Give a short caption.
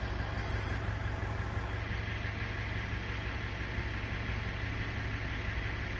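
Diesel engine of a JR East KiHa 110-series railcar idling steadily while the railcar stands waiting.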